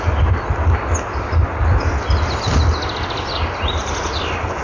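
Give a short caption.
Small songbirds (great tits and nuthatches) giving short, high calls and chirps.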